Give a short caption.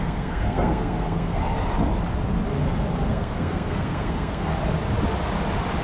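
Steady rushing and splashing water of the Splash Mountain log flume channel as the log boat moves along it, with wind on the microphone adding a low rumble.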